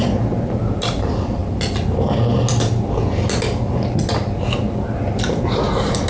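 Mouth smacks and sucking clicks of fingers being licked clean after eating: about a dozen short, sharp clicks at an uneven pace.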